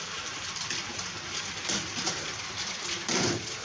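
Packaging noise from boxed model train cars being opened with a small cutter: a single sharp click about two seconds in, then a short, loud crackle of plastic or cardboard near the end.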